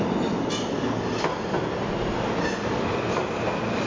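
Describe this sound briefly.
R160 subway train running into an underground station and past the platform.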